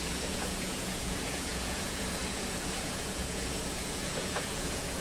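Chicken pieces and masala sizzling steadily in oil in a pan while being stirred with a silicone spatula, with a few faint taps of the spatula against the pan.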